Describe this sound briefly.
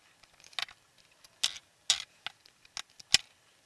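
Hobby knife cutting and scraping a PLA 3D print to clean off leftover support material: irregular small clicks, snips and scratches of the blade on plastic, a few sharper ones now and then.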